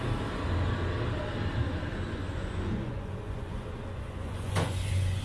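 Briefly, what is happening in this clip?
Steady low running hum of a Hungerburgbahn funicular car heard from inside the cabin as it moves through a station. A few short clunks come through.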